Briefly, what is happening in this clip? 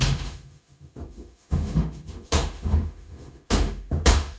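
Inflated exercise ball bouncing on a wooden floor.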